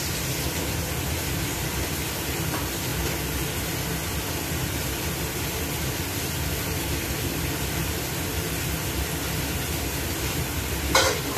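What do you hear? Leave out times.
Steady hissing noise from the stove area.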